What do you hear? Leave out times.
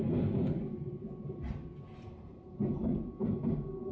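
Inside the cabin of a Taiwan Railways EMU700 electric multiple unit running on the line: a loud rumble of wheels on rails.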